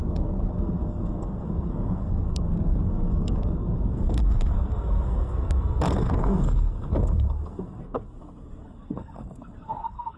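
A car driving on a snowy road, heard from inside the cabin: a steady low rumble. About six seconds in comes a loud crash as it runs into the car ahead. The rumble then falls away as it comes to a stop, with a few knocks and a brief tone near the end.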